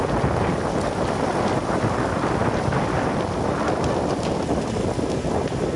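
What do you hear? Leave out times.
Trees burning in a wildfire: a steady rush of flames with occasional crackles, and wind buffeting the microphone.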